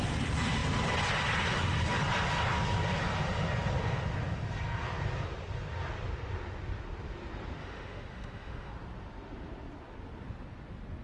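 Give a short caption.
Airbus A321neo's twin turbofan engines spooling up to takeoff power on the takeoff roll.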